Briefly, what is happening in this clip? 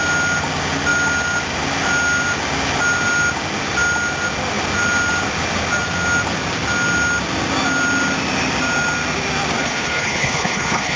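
Caterpillar D10T bulldozer maneuvering, its backup alarm beeping steadily at an even pace over the heavy diesel engine, whose pitch rises and falls as the machine works.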